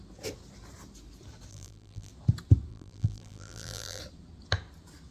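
Close-up handling noises while eating: a few sharp knocks close together about two to three seconds in, then a short rustling rub lasting under a second and a single click.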